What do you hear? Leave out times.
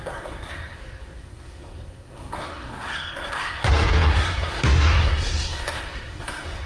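Table tennis play: the celluloid ball clicking on the table and rackets.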